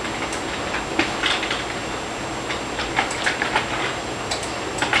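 Computer keyboard keys tapped one at a time in an irregular rhythm, a code being typed in.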